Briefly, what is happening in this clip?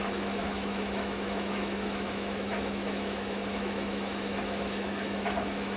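A steady electrical or mechanical hum with a constant hiss, and a few faint ticks now and then.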